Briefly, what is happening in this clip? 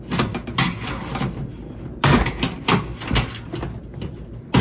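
Irregular clicks, knocks and scrapes of a screwdriver and hands working an 80 mm case fan loose from a steel PC chassis.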